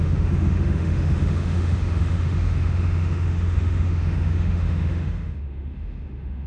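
Steady low rumble of a pickup truck driving, heard inside the cab: engine and road noise. About two thirds of the way through it drops to a quieter, duller rumble.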